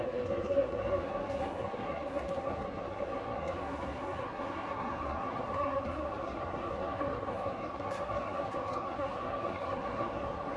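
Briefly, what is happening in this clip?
Heritage 1500 V DC electric train running: a steady whine from the traction motors that rises slowly in pitch as the train gathers speed, over a continuous low rumble of the running gear.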